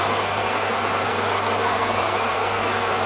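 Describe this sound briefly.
Biogas-fuelled spark-ignition generator engine running steadily at constant speed, a continuous loud hum.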